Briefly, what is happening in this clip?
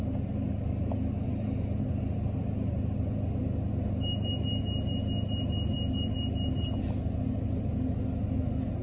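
Articulated city bus running, its engine and road rumble heard from inside the passenger cabin.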